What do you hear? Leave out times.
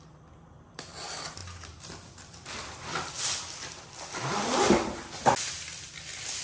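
Crinkling plastic packaging and a cardboard box being handled in an unboxing, with a plastic-wrapped tripod slid out of the box.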